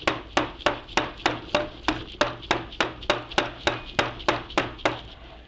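Brass hammer striking a drift held against the end of an Atlas 10F lathe headstock spindle: about eighteen sharp, even knocks, roughly three and a half a second, stopping near the end. The blows are meant to drive the stuck spindle out of the headstock, and it still does not come free.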